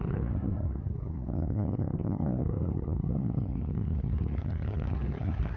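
An explosion's blast: a sudden crack a fraction of half a second in, then a loud, steady low rumble.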